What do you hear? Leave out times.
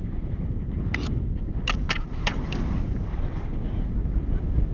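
Airflow buffeting the camera's microphone in paraglider flight: a loud, steady rumble that swells and fades.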